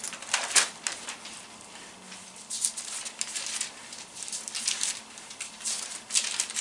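Pages of a Bible being leafed through by hand: a string of short, irregular paper rustles and flicks.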